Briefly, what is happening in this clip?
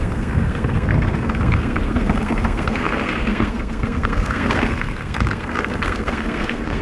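Mountain bike riding a dry, stony dirt trail: tyres crunching and hissing over grit and loose stones, with the bike rattling and knocking over bumps and wind rumbling on the camera microphone.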